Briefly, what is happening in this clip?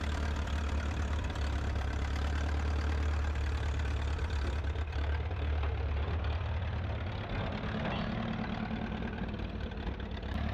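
1936 Farmall F-12 tractor's four-cylinder engine running steadily as the tractor is driven.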